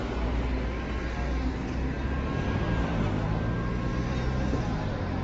Sound effects > Other mechanisms, engines, machines
20250513 0934 dril phone microphone
field, atmophere, recording